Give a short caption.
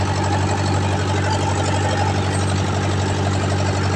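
15 kW generator running steadily under a salt-water resistive load, with a strong low hum.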